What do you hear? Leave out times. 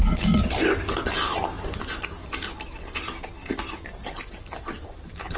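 Dog eating raw meat and poultry wings from a plate: irregular wet chewing, smacking and biting, with louder bouts of chewing now and then.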